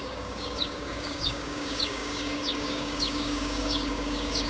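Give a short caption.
A Trenitalia Pop electric multiple unit approaching slowly.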